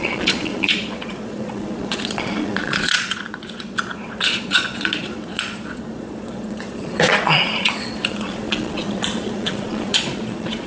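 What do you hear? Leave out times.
Close-up eating sounds: chewing and biting on king crab meat, with sharp crackles and clicks as the crab leg shell is snapped and pulled apart by hand. A steady low hum runs underneath.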